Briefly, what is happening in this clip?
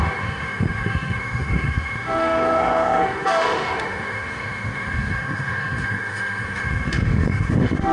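Amtrak locomotive horn sounding a series of chord blasts for a road crossing.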